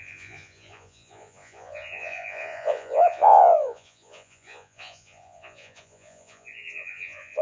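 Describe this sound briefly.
Spotted dove cooing.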